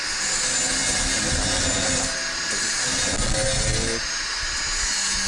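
Handheld angle grinder running at full speed with a high whine, grinding into the steel rim of a large circular saw blade to cut the seats for new cutting tips. The grinding is loudest a little past halfway.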